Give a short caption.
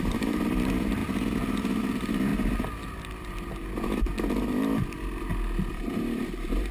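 Yamaha dirt bike engine under the rider, revving up and falling back again and again as the throttle is worked through the trail's turns, with scattered knocks and clatter from the bike over rough ground.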